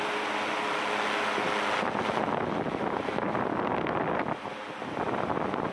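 Electric pedestal fan running. Its steady rush of air turns gusty and buffets the microphone from about two seconds in, over a faint steady hum at the start.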